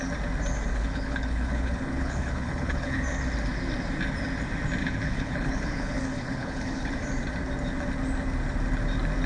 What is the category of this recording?
Soundscapes > Nature